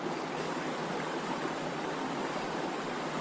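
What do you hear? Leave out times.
Steady rush of running creek water.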